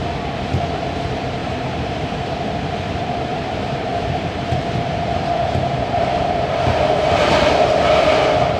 San Francisco, Embarcadero Bart + ride towards the East Bay
San Francisco, Embarcadero Bart station, taking subway towards the West Oakland Bart Station, under the San Franciscan bay
CA, USA